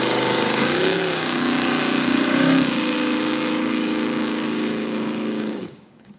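Jet boat engine running hard on a pass, a steady engine note that wavers in pitch twice, then drops away sharply near the end.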